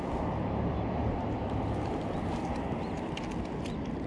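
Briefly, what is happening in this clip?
Steady low rumbling wind noise buffeting a small action camera's microphone.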